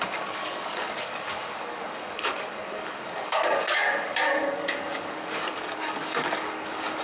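Handling noises at a zero-turn mower's oil drain hose: a plastic jug and the hose fitting knock and rattle. There is a cluster of loud knocks about halfway through and a few single clicks before and after, over a steady background hiss.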